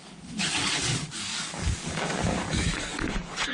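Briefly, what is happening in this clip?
Rustling of fabric from bedding, a bunk curtain and clothing.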